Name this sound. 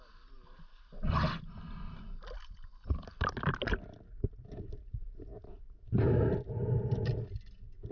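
water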